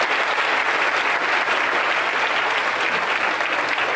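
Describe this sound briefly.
Audience applauding, a steady, sustained clapping of many hands.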